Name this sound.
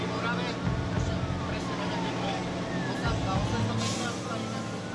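fire engine siren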